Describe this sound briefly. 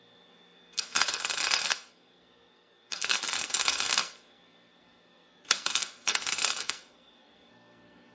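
Wire-feed welder laying short stitch welds on thick steel.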